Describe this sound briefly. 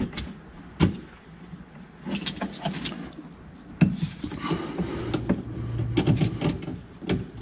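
Scattered metallic clicks and knocks as a nut and wrench are worked onto the top mount of a Club Car golf cart's rear shock absorber.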